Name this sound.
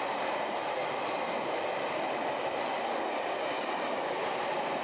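freight train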